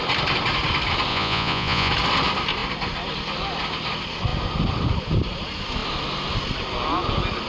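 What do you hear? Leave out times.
Off-road Nissan 4x4 engine revving in uneven bursts as it crawls up a steep rock ledge, mixed with wind on the microphone and indistinct shouting from onlookers.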